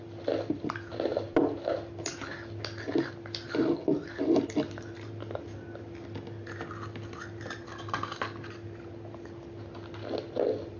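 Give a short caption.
Wet unglazed terracotta clay pot being bitten and chewed, with sharp crunches in two clusters.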